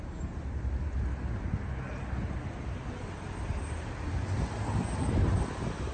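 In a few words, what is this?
wind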